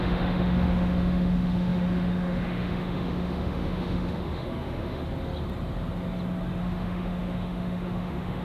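Diesel locomotives of an approaching freight train running in the distance, a steady low engine drone.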